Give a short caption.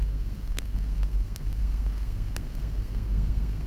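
Background noise of an old recording during a pause in the recitation: a steady low mains hum with hiss and a handful of sharp clicks.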